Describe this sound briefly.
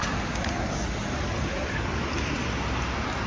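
Steady city traffic noise, a low continuous rumble of road vehicles, with faint voices of people nearby mixed in.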